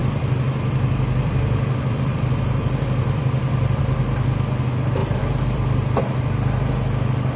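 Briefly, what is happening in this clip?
Excavator-mounted sheet-piling and pre-boring rigs at work over their diesel engines, making a loud, rapidly pulsing machine noise.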